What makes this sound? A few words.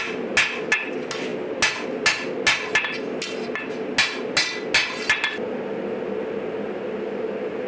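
hammer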